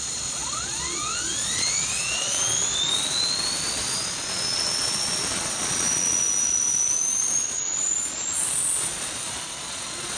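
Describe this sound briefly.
Small model turbine spooling up.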